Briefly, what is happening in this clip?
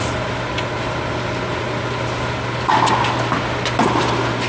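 Tennis ball being struck by racquets and bouncing on an indoor hard court during a doubles rally.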